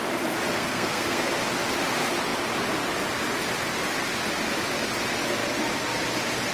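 Canadian Vickers MR-63 rubber-tyred metro train rolling through the station, a steady even rushing noise of its rubber tyres and running gear.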